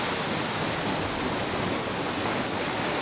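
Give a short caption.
Ocean surf breaking and washing around rocks: a loud, continuous rush of white water.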